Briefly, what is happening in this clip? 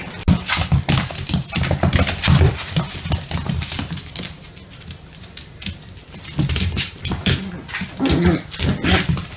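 Two puppies playing rough on a tile floor: paws and claws clicking and scuffling.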